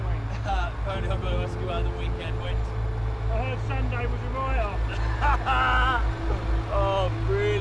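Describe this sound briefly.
Diesel grab lorry engine idling with a steady low rumble, with men's voices talking over it.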